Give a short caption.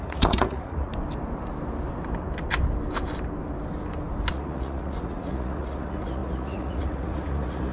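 Scattered light clicks, taps and scrapes of small metal parts and hand tools being handled, over a steady low background hum.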